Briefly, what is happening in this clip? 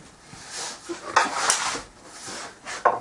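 A long screwdriver clinking and scraping on the metal hub and screw under a plywood turntable top, with wooden knocks as the top is handled. The turntable top is being fastened to the gear-motor hub. The knocks and clicks come irregularly.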